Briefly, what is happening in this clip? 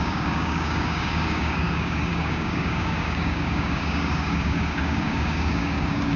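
A steady, low engine drone with a few fixed pitches, over a constant outdoor hiss.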